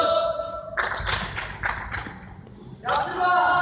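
Voices on an indoor five-a-side football pitch, with a few sharp knocks about a second in, echoing in a large dome hall.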